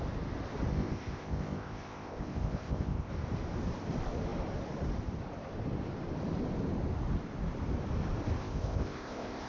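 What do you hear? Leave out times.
Whitewater rapids rushing and splashing around a kayak, heard close on the boat's camera microphone as it paddles through.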